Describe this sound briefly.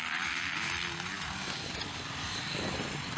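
Motocross dirt bike engines revving hard, the pitch climbing and dropping over and over as the riders accelerate and shift through the track.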